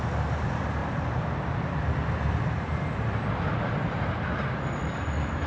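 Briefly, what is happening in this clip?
Steady low rumble and hiss of a moving vehicle, heard from inside.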